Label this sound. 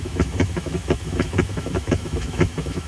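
attaché case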